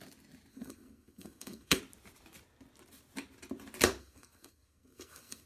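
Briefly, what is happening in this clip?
Utility knife slitting the packing tape on a cardboard box.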